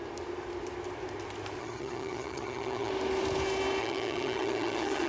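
John Deere 853M tracked feller buncher working in standing pine, its engine and hydraulics running with a steady hum that grows louder about two and a half seconds in.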